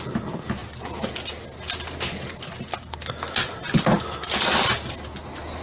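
Shiny foil trading-card pack wrapper crinkling as it is handled and torn open, a string of small crackles with the loudest tearing crinkle about three and a half to four and a half seconds in.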